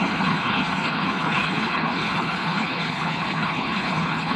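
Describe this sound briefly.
Gas brazing torch burning steadily, a continuous rushing noise, while its flame heats and brazes a copper pipe joint at a refrigerator compressor.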